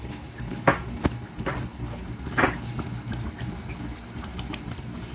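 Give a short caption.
Thick creamy beef stroganoff sauce simmering in a stainless steel pan, bubbling quietly with scattered soft pops.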